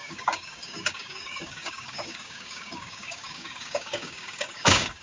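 Scattered sharp clicks and knocks, with two loud bumps, one right at the start and one near the end.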